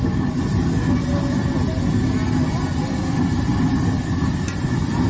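Potato pakoras deep-frying in a large wok of hot oil: a steady sizzle over a steady low rumble.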